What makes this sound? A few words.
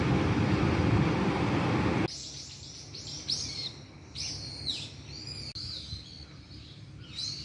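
birds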